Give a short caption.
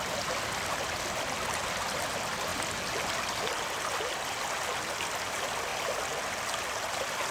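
Steady rushing of a shallow stream flowing over stones.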